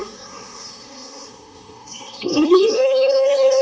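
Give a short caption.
Timber wolf howling with other wolves. Several long howls overlap, held at different pitches.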